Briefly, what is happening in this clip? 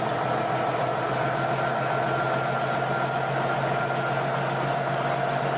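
Cummins Big Cam III NTC-400 inline-six turbo diesel idling steadily, still cold after a cold start, with a thin high whine over the idle.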